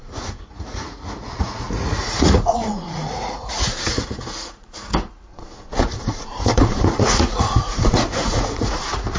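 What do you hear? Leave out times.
Cardboard box being opened and rummaged through: flaps rustling and scraping.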